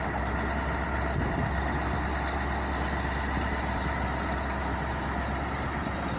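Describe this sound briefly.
A 1995 Caterpillar D9R crawler dozer's diesel engine running steadily with a deep, even rumble.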